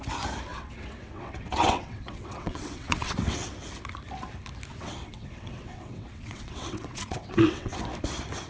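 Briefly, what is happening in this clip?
A dog playing with a plastic ring toy in its mouth: scattered short noises of the dog mouthing the toy and breathing, with a few sharper knocks.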